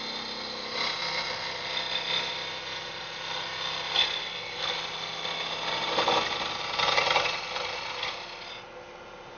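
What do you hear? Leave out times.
Turning gouge cutting a spinning wooden mallet blank on a lathe, a steady scraping hiss of shavings as the cylinder is brought down to about 3 inches.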